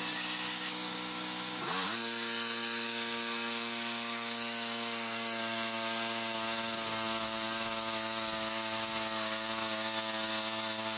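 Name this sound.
sawmill engine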